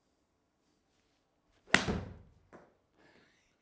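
A golf club striking a ball off a hitting mat: one sharp, loud crack about two seconds in that rings out briefly in a small room, followed by a fainter knock.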